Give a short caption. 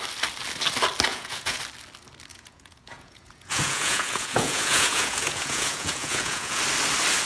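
Crinkling and crackling of a Blizzard Blanket's reflective film being wrapped and pressed around a body, with sharp crackles.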